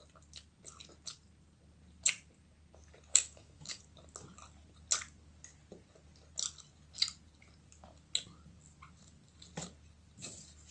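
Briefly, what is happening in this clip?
Close-up chewing of pizza crust with the mouth closed: irregular soft wet clicks and smacks, a few of them sharper and louder.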